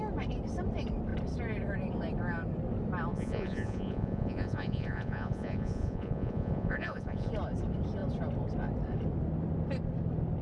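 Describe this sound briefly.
Steady low road and engine rumble inside a moving car, with bits of conversation over it.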